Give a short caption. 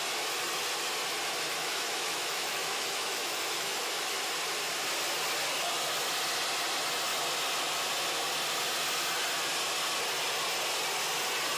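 Small turbojet engine running steadily at high power.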